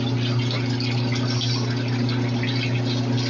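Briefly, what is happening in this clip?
Kitchen tap running into a pot of water in a stainless-steel sink, with splashing as kale leaves, eggplant, zucchini and green pepper are rubbed and rinsed under the stream. A steady low hum runs underneath.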